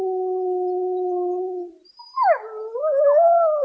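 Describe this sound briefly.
Wolves howling in chorus: long, falling howls from more than one animal overlap, mixed with short wavering yips.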